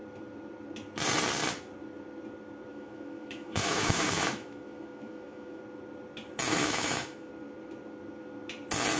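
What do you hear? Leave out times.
MIG welding torch laying short spot welds on the steel hex drive coupling of an industrial blender.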